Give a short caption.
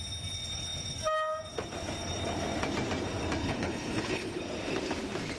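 A level-crossing warning signal ringing steadily with high tones.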